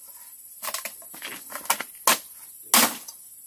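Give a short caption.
Machete chopping at a bamboo pole.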